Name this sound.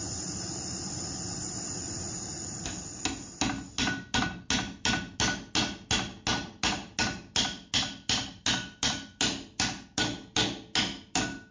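hammer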